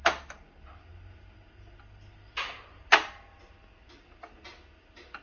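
Sanyo TP-1005 turntable being handled: a few sharp mechanical clicks from the tonearm and its controls, loudest about a third of half a second in and near the middle. A run of lighter ticks follows as the tonearm is moved over the spinning record.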